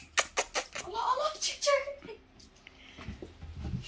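A run of sharp clicks and knocks in the first second, then a person's voice briefly, low and without clear words.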